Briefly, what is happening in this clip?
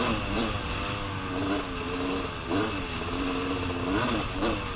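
2001 Suzuki RM250's single-cylinder two-stroke engine revving up and down as the dirt bike is ridden hard over a rough, whooped-out trail, with a few knocks from the bike hitting bumps.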